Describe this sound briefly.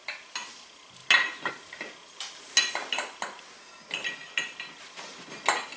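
Hand tools clinking and knocking against a Polaris RZR XP 1000 secondary clutch while a new roller is worked into place.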